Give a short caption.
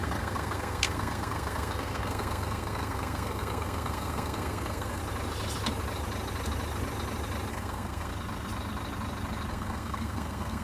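Scania dump truck's six-cylinder diesel engine idling steadily, heard from inside the cab, with a few sharp clicks.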